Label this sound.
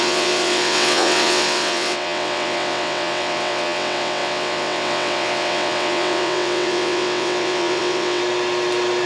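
drone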